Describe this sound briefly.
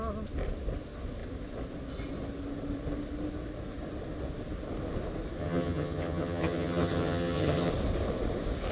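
Sinner Mango velomobile rolling along a wet road: steady tyre and road rumble with wind noise, and car traffic passing alongside.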